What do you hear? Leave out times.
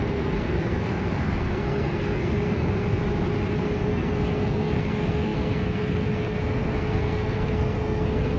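Heavy wind rushing over the microphone of a Kawasaki Ninja ZX-10R ridden at highway speed, with the bike's inline-four engine note underneath.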